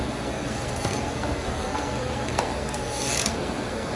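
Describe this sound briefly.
Steady machine hum and hiss, with a few faint, sharp clicks over it.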